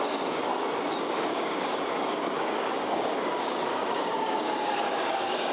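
New York City subway Q train running alongside the station platform: a loud, steady rumble of steel wheels on rail with light clacking. About three and a half seconds in, a thin whine sets in and slowly falls in pitch.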